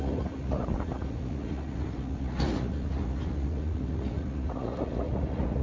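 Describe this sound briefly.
Vehicle driving over a rough, stony mountain road.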